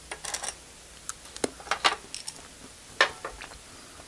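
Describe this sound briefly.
Handling noise from wired earbuds being pushed into the ears and their cable adjusted: faint rustling with a few sharp knocks and clicks.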